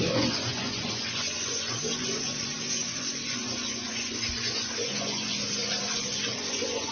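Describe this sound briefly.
Water running steadily from a tap, as when bathing a cat.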